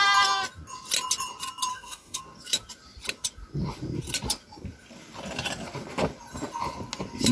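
Hand shears snipping through a sheep's fleece: irregular sharp metallic clicks of the blades closing. A sheep bleats once at the start.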